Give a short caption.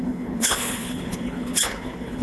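Cold welding machine firing its electrode in rapid pulses.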